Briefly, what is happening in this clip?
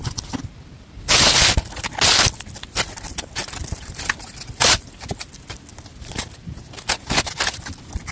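Hands handling and pressing wet papier-mâché pulp onto a paper-wrapped plastic bottle form, with paper and plastic rustling.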